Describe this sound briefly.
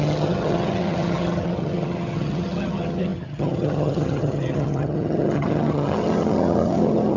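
Mud truck engines revving hard as the trucks churn through a deep mud pit, with mud and water splashing.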